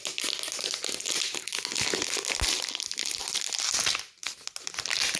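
A plastic packet of Lacasitos chocolate candies crinkling as it is handled and torn open by hand. There is one sharp thump about two and a half seconds in, the loudest moment, and a last short crinkle near the end.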